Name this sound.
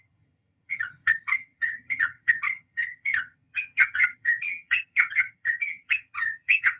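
bulbul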